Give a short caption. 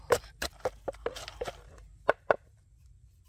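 Wooden pestle pounding red chilies, garlic and coarse salt in a wooden mortar.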